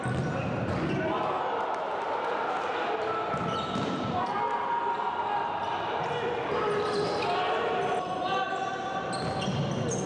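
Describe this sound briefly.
Live indoor futsal: players' shouts and calls mixed with sharp thuds of the ball being kicked and bouncing on the court, echoing in a large sports hall.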